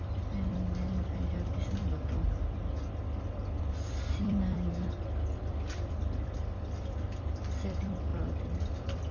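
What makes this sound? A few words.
plastic packaging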